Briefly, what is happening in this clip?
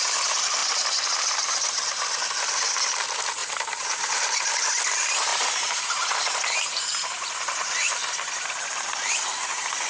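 Toy-grade RC off-road buggy driving over gravel: its small electric motor whines, the pitch rising and falling with the throttle, while the tyres crunch and kick up loose stones in a steady clatter of small clicks.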